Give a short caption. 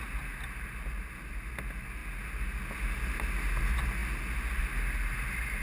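Steady rush of wind over a radio-controlled model plane as it glides with its motor stopped, with a few faint clicks.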